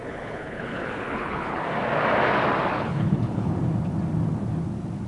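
Small van driving past on a wet road. Tyre hiss swells to a peak about two seconds in, then gives way to a steady engine hum.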